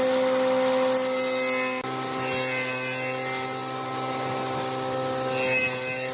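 An electric power-tool motor running at a steady pitch with a humming whine, winding down near the end.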